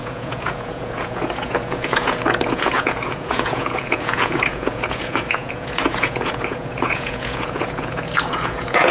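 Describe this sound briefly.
Close-miked chewing and biting of loaded carne asada fries, with crunching and a steady run of small mouth clicks.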